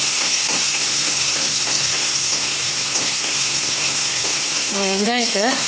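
Chopped cabbage and egg sizzling in oil in a kadai as they are stirred: a steady frying hiss with a few light scrapes from the stirring.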